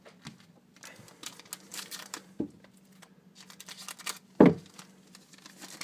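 Foil wrapper of a hockey card pack crinkling as it is handled and cut open with scissors, in several short runs. A single dull thump about four seconds in is the loudest sound.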